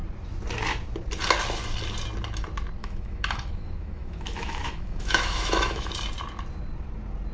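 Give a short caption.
Roasted peanuts scooped with a wooden spoon from a non-stick pan and tipped into a plastic jar.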